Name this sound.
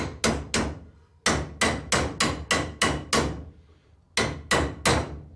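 hammer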